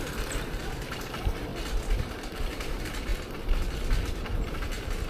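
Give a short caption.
City bicycle with a wire front basket rattling as it rolls over brick paving, with steady tyre and road noise.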